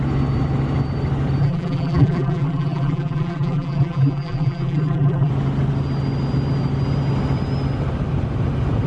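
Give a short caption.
Light helicopter in flight, heard from inside the cabin: a loud, steady drone of engine and rotors with a thin, high whine above it.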